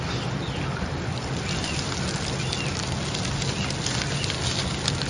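Rustling and crackling of dry scrub and branches with footsteps as a hunter scrambles up a steep bushy slope, with a few faint bird chirps.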